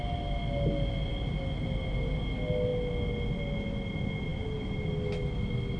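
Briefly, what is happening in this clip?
Kawasaki–CRRC Sifang C151A metro train braking into a station, heard from inside the car.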